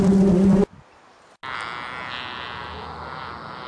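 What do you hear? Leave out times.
A run of different animal sounds with short silences between them.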